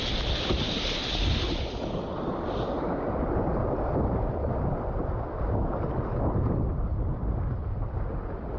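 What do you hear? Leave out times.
Rushing, splashing whitewater of a rain-swollen river rapid around an open canoe: a continuous noisy rush with heavy low buffeting of wind on the microphone.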